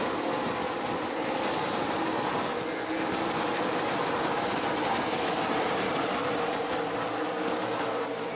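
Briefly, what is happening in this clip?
A full field of NASCAR stock cars racing past at speed, their V8 engines merging into one loud, continuous drone that holds steady as the pack runs by and on around the track.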